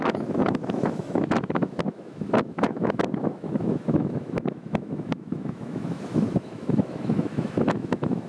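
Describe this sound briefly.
Wind buffeting the microphone of a moving vehicle, an uneven gusting rush over dull road and engine noise.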